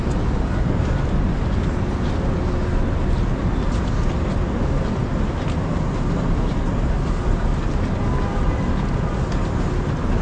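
Busy city street ambience: a steady low rumble of traffic, with a few faint clicks.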